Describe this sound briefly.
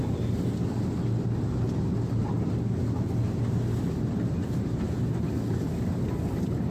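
Escalator running: a steady low mechanical hum and rumble, with occasional faint clicks.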